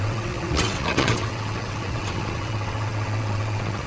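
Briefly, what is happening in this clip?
JCB backhoe loader's diesel engine running steadily, its note growing and easing in level as the boom and bucket work.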